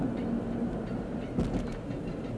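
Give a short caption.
Car driving at speed, heard from inside the cabin.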